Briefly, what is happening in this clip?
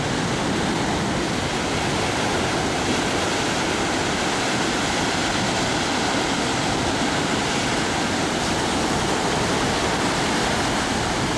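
Ocean surf: rows of small waves breaking and washing up a sandy beach, heard as a steady rushing wash with no single break standing out.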